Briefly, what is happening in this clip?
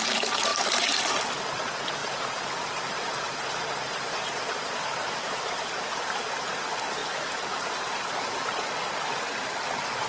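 Running water with a close, splashing trickle.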